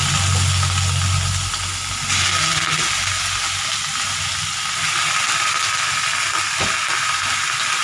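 Raw chicken pieces sizzling in hot oil in a wok with sautéed ginger, garlic and onion, just added to the pan. The sizzle gets louder about two seconds in as more chicken goes in.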